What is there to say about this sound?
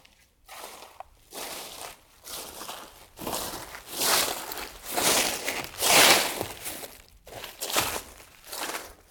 Sound effects > Human sounds and actions
walking in the forest (stereo)
Walking at moderate speed in the forest Location: Poland Time: November 2025 Recorder: Zoom H6 - XYH-6 Mic Capsule